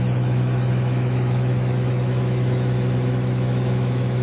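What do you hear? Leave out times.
Engine running loudly at a steady drone.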